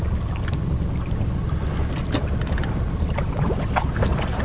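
Small boat's outboard motor running at trolling speed with a steady low rumble, with water lapping against the hull and a few small clicks and splashes about midway.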